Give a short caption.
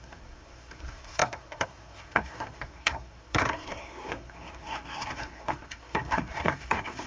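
Plastic dash trim bezel of a 2006 Ford F-150 being pressed back into place around the instrument cluster by hand.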